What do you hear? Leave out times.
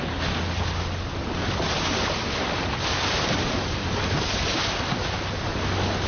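Wind buffeting the microphone over the rush of water and waves around a moving boat, with a steady low hum underneath.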